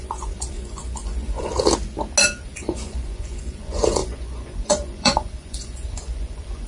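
Close-up eating sounds: chewing, and a metal spoon clinking against a glass soup bowl, with one sharp ringing clink about two seconds in and a few lighter clicks later.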